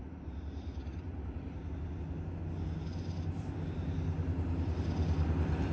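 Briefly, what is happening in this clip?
Diesel freight locomotive approaching and passing close by.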